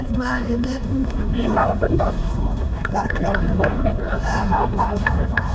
project: klang raum garten/ sound in public spaces - in & outdoor nearfield recordings
May 2008